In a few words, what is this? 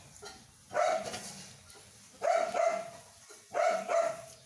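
dog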